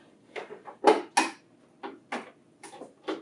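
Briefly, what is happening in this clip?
Hard plastic knocks, clicks and short scrapes as a 500-sheet staple finisher unit is slid into the bay of a laser printer and seated.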